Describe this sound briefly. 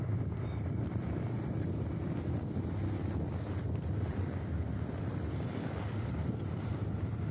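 Steady engine and road noise from a vehicle riding along a city street, with wind buffeting the microphone.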